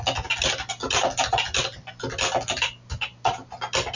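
Typing on a computer keyboard: a fast run of key clicks in short clusters with brief pauses between them.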